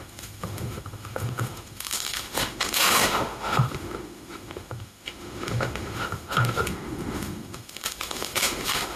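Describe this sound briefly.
Plastic binder pages holding baseball cards crinkling and rustling as they are turned.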